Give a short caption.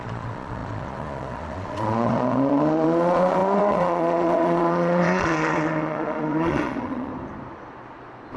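Steady road and tyre noise from passing traffic.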